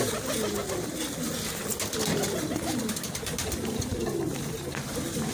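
A flock of domestic pigeons cooing, with low, repeated, gliding coos overlapping throughout. A few short sharp clicks fall in the middle.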